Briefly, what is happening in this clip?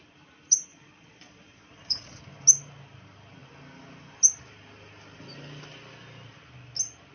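Caged yellow-bellied warbler (cikrak bambu) calling.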